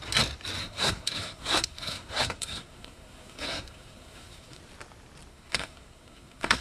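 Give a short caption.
A hand saw cutting into a tree trunk in quick, even strokes.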